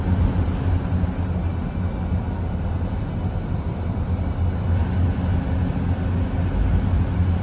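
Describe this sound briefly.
A bus's engine and road noise heard from inside the cab at highway speed.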